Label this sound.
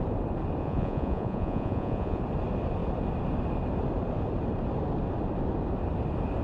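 wind noise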